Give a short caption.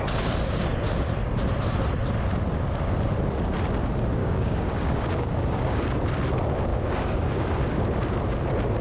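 Steady wind rushing over the microphone of a camera on a moving vehicle, with road and engine noise underneath.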